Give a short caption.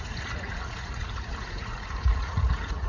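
Two-stroke fuel mix (95 petrol with oil) trickling into the fuel tank of a Stihl FS 561 C-EM brush cutter, filling it for the first time, with a few light knocks.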